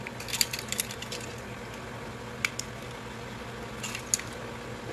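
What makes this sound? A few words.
plastic toy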